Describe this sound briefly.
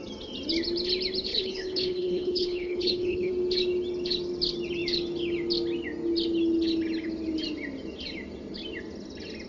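Many songbirds singing at once, with a wolf howling in the background.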